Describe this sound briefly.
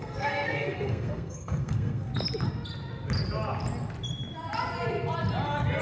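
Basketball being dribbled on a hardwood gym floor, with short high sneaker squeaks and the shouting and chatter of players and spectators, echoing in the large hall.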